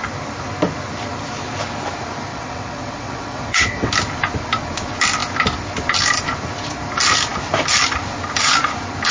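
Ratchet and socket loosening an M6 cylinder head bolt on a Kawasaki ZX-7R inline-four engine. A single sharp crack about three and a half seconds in marks the bolt breaking loose. Several short bursts of ratchet clicking follow as the handle is worked back and forth.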